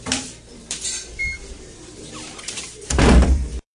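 Wooden door with a metal lever handle being opened: a few light clicks from the handle and latch, then a louder noise lasting under a second near the end that cuts off abruptly.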